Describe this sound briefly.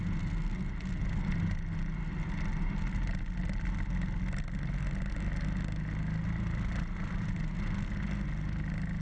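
BMW R1200GS boxer-twin engine running while the motorcycle is ridden: a steady, loud low drone whose pitch shifts slightly with the throttle.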